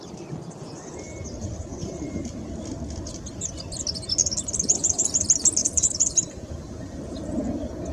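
A bird singing a rapid, high trill for about three seconds, starting about three and a half seconds in, over a steady low rumble.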